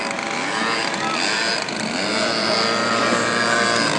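Radio-controlled model seaplane flying overhead, its motor droning with a pitch that rises and falls as it manoeuvres.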